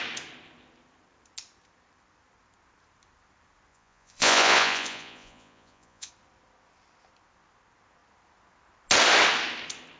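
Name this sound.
revolver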